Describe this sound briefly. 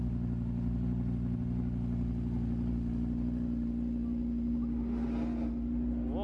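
Audi R8's V10 engine idling steadily at the rear exhaust, a low, even note that holds its pitch, without revving.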